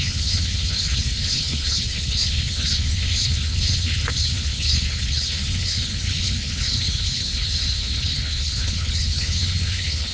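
Insects calling in a steady chorus: a high buzzing trill pulsing about twice a second, evening out into a steadier buzz after about five seconds, over a low rumble. A single short chirp sounds about four seconds in.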